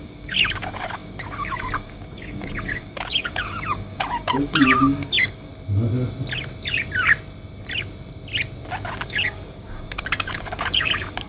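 Budgerigars chirping and chattering, a string of quick falling chirps in irregular runs.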